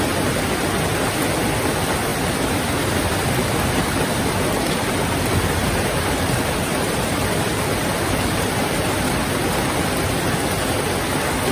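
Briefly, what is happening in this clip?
Heavy rain pouring down steadily: a dense, even hiss that holds without a break.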